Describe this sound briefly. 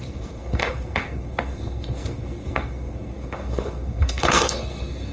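Dominoes clicking and clacking against one another as they are picked up and stood on end, a few sharp clicks at a time.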